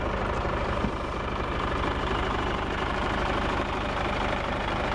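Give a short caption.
Nissan Diesel heavy truck tractor's diesel engine idling steadily.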